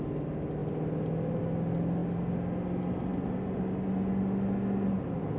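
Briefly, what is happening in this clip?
Car pulling away and accelerating.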